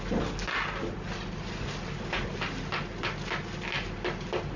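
A Monopoly playing piece tapped square by square along the cardboard board: a run of about a dozen light, sharp taps, about three a second, as it is counted forward. A single sharper knock comes just under half a second in.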